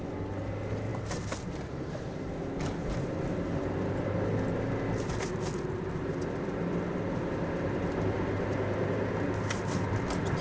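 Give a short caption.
Car driving along a road, heard from inside the cabin: a steady engine and tyre rumble.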